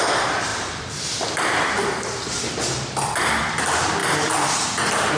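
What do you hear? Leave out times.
Table tennis ball clicking off the bats and table during play, with people talking.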